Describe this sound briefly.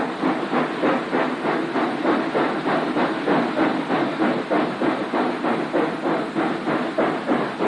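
NSWGR 60-class Beyer-Garratt steam locomotive working hard past at close range.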